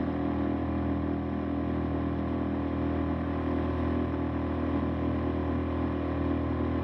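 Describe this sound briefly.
Suzuki 2.5 HP four-stroke single-cylinder outboard motor running steadily at constant cruising speed, pushing a small rowboat.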